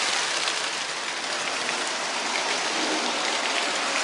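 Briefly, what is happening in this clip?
Lionel model trains running on three-rail tubular track.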